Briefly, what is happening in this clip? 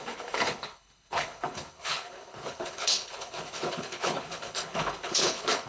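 Packaging of a boxed collectible figure being handled and opened by hand: irregular clicks, taps and crinkling rustles with short pauses between.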